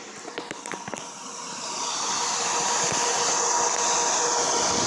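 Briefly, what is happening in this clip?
Tower servers' cooling fans running: a steady whirr with a constant hum.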